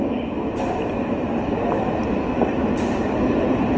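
Steady, even background noise with no speech, a constant hiss over a low rumble.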